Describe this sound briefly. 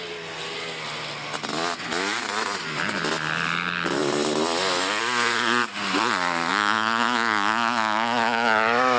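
Honda CR500AF's 500cc single-cylinder two-stroke engine being ridden hard, revving up and down with the throttle.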